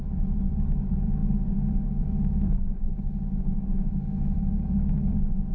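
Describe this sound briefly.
Glastron GS205 bowrider's engine running steadily under way, a constant low drone, with wind and water noise over it.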